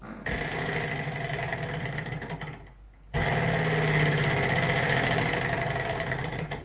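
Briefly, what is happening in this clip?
Small twin-cylinder Stirling engine running with a fast mechanical clatter and whir.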